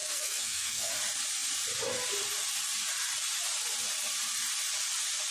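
Sliced tindora (ivy gourd) sizzling steadily in oil in an open kadai, a fine even hiss as the salted slices fry in their own released water.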